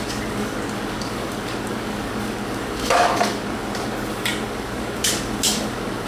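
Metal kitchen tongs clattering against a non-stick air fryer basket while steaks are turned: one loud clack about halfway through, then three lighter clicks, over a steady low hiss.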